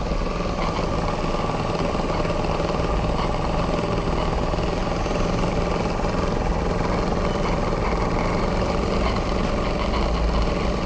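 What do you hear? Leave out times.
Twin-cylinder live-steam model marine engine running steadily on steam at about 30 psi from its vertical boiler.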